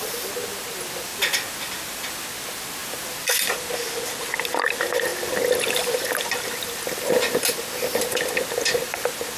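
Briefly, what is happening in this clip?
Underwater pool sound picked up by a camera below the surface: muffled water and bubbling over a steady faint hum, broken by a few sharp knocks.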